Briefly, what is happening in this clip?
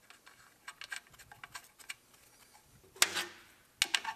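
Hand ratchet clicking in quick runs as nuts are run down onto the adapter-plate studs holding the transmission to the engine.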